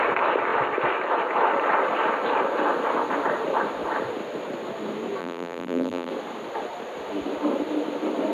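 An audience applauding, loudest at first and gradually dying down, with voices talking under it toward the end.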